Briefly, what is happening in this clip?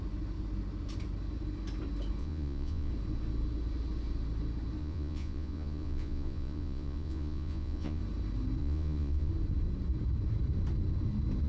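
BLS MUTZ RABe 515 electric multiple unit running, heard from the driver's cab: a steady low rumble.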